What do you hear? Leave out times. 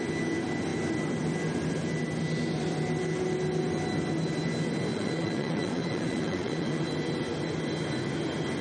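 Steel pipe induction heat treatment line running: a loud, steady machine noise with a constant high-pitched whine over it.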